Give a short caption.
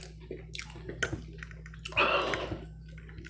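A person chewing food with wet mouth sounds, with short clicks of a metal fork against a plate.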